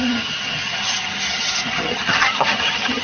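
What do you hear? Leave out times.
Desktop FDM 3D printer running.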